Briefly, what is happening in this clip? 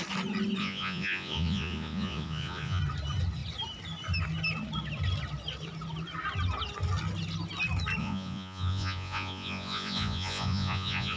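Mixed flock of ducks, ducklings and chickens calling: chickens clucking and many short, high peeps overlapping, over a low rumble.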